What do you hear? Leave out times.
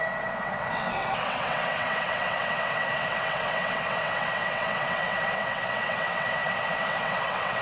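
E3 series Shinkansen train standing at a station platform, giving a steady high whine over a constant rushing hum.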